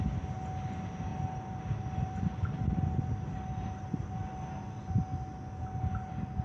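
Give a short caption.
Low rumble with irregular gusting thumps, typical of wind buffeting the microphone, under a faint steady high tone.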